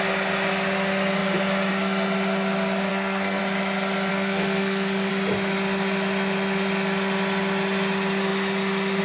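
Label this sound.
spindle motor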